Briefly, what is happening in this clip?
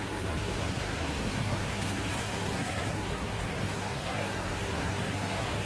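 Steady, even hiss with a low hum underneath, the constant background noise of the tint workshop.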